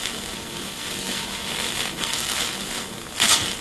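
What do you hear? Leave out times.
Clear plastic garment bag crinkling as it is handled and pulled open.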